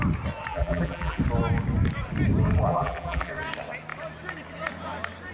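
Several voices of players and spectators talking and calling out at a football ground, with scattered sharp knocks or claps among them.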